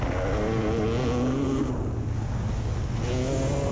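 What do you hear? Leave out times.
Motocross bike engine heard close up from the bike itself, revving hard: its pitch climbs again and again and drops back as the rider accelerates and changes gear, with a steady rumble underneath.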